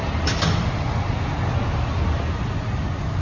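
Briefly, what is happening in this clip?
Schindler 5500 machine-room-less lift car over a steady low hum.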